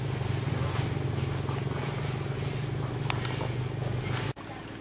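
A steady low mechanical hum with a few faint clicks, which breaks off abruptly near the end and returns weaker.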